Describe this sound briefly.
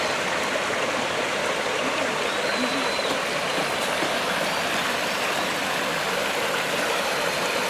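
A shallow stream babbling steadily.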